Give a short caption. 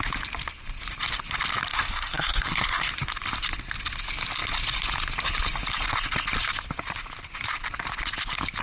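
Mountain bike riding fast over a rough, rocky dirt trail: a constant clatter of sharp knocks and rattles from the bike jolting over bumps, with tyre noise on dirt and wind rush, heard from a camera mounted on the handlebars.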